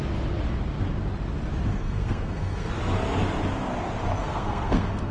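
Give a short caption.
Street traffic heard from a moving bicycle over a steady low rumble of wind on the microphone.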